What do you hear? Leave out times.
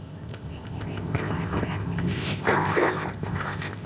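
Electric bow-mounted trolling motor humming steadily.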